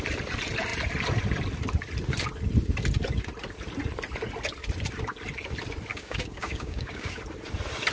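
Water sloshing against a small outrigger fishing boat, over a steady low rumble, with scattered light clicks and knocks as the hand line and catch are handled at the gunwale.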